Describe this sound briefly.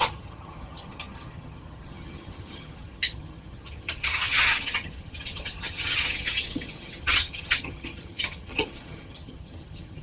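Small Nerds candy box being handled: faint scattered clicks and rattles of the tiny candies.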